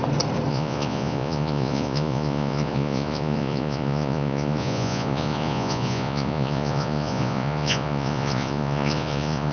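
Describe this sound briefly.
Someone chewing and biting crunchy fried food close to the microphone.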